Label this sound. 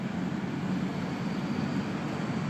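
vehicle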